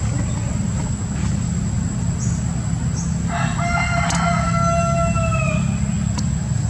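A rooster crowing once: one long call of about two and a half seconds, starting a little under three and a half seconds in, holding its pitch and dipping slightly at the end.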